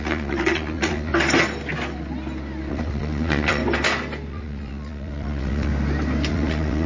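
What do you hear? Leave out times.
Mini excavator's diesel engine running steadily under hydraulic load as its bucket digs, with repeated sharp knocks and scrapes of the steel bucket against broken concrete, rock and soil.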